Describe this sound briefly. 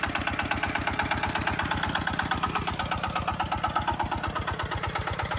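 Single-cylinder diesel engine of a small 13 hp tracked tractor running steadily, an even, rapid chugging of firing beats.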